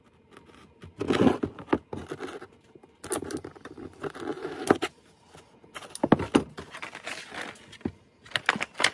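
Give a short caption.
Parts packaging and old rubber fuel line being handled on a cardboard-covered workbench: irregular bouts of rustling, tearing and scraping with sharp clicks, separated by short quiet gaps.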